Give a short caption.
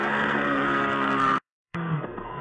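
Honda Fireblade's inline-four engine running hard at around 8,000 to 9,000 rpm, its pitch rising and falling with the throttle.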